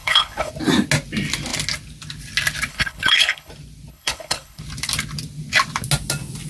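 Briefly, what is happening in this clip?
Kitchen handling sounds: sparse clinks, taps and knocks of eggs being cracked and stirred into a glass bowl among ceramic dishes.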